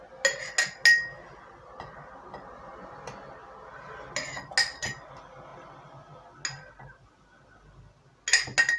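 Metal spoon clinking against a glass jar and a stainless steel pot while nectarine halves in syrup are ladled into the jar. The clinks come in clusters of two or three sharp, ringing strikes a few seconds apart.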